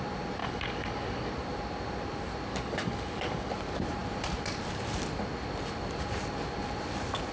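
Snooker balls clicking: the cue strikes the cue ball and balls knock together about half a second in, with three sharp clicks close together. A few lighter ball clicks follow a couple of seconds later, over a faint steady hum.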